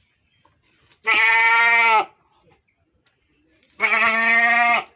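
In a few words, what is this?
goat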